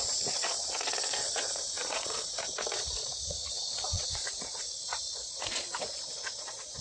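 Jindo puppies play-wrestling on wooden decking: irregular light clicks and scrapes of their claws and paws scrabbling on the boards, with a couple of dull low thumps, one about three and a half seconds in and one near the end.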